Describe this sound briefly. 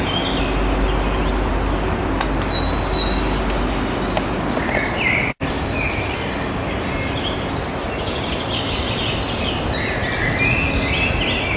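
Several songbirds singing in a woodland, short chirps and warbling phrases coming and going throughout over a steady outdoor hiss.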